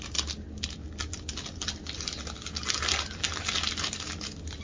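Clear plastic cookie wrapper being handled and crinkling, a rapid crackle of small clicks that is busiest about three to four seconds in.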